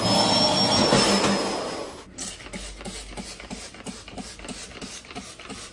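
Philips canister vacuum cleaner running with a steady high whine, cut off suddenly a little over two seconds in. Then a faint, even rhythmic tapping, about three beats a second.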